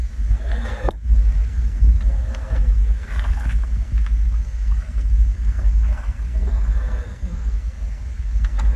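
Steady low rumble on the microphone with a few short knocks and light splashes from an aluminium landing net being worked in shallow water around a released carp.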